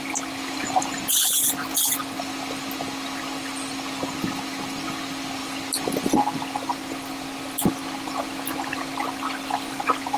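A person eating juicy lansones: soft wet mouth smacks and small clicks as the fruit is peeled and chewed, with a brief crinkling rustle about one and a half seconds in.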